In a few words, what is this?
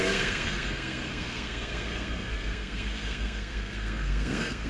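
dirt bike engine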